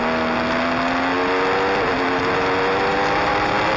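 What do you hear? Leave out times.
2016 Yamaha R1's crossplane inline-four engine running at speed on a racetrack, under a heavy rush of wind on the microphone.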